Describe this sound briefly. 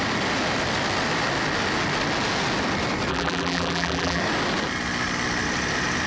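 1962 MZ 250 single-cylinder two-stroke engine on a sidecar outfit.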